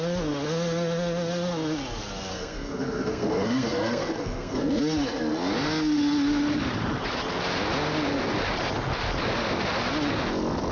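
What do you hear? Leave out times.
Motocross bike engine heard from the rider's helmet, revving up and down again and again as the rider accelerates, shifts and backs off.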